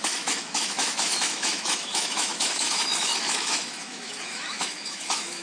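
Steel outdoor gym cross-trainer clanking in a quick rhythm as it is worked, about four metal knocks a second from its pivots. About three and a half seconds in, the knocks thin out to a few scattered ones.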